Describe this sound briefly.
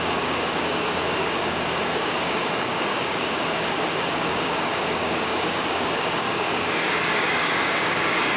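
Steady cabin drone of a de Havilland Canada DHC-6 Twin Otter in flight, from its two Pratt & Whitney PT6A turboprop engines and propellers: a constant low hum under a loud rushing noise.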